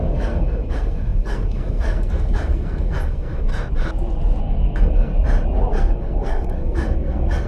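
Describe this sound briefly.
A man panting and gasping for breath as he comes round, over a steady low rumble.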